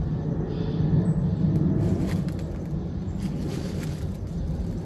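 Footsteps crunching on dry leaf litter, a few crackles between about one and a half and three and a half seconds in, over a steady low rumble on the phone microphone.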